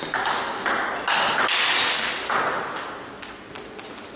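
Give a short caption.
Table tennis ball being struck back and forth in rallies, sharp clicks of the ball off the rubber-faced paddles and bouncing on the table, with short pauses between points.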